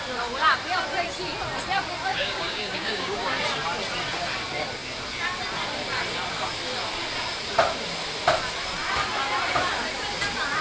traditional market, traffic sound, vendors peddling, Binaural recordings, Sony PCM D100+ Soundman OKM II